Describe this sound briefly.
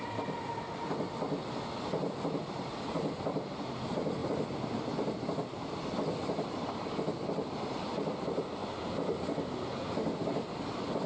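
A freight train hauled by an EF210 electric locomotive passes close by, its container wagons' wheels clattering continuously over the rails.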